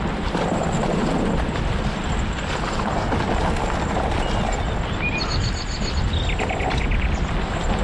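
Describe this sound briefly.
Hardtail mountain bike rolling fast over a rough dirt forest trail: tyres running on the ground.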